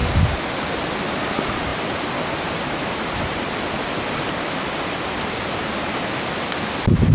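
Steady rushing noise of wind in the trees, with low rumbling bumps on the microphone in the first half-second and again near the end.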